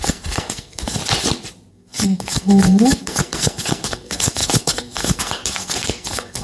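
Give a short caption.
A tarot deck being shuffled by hand.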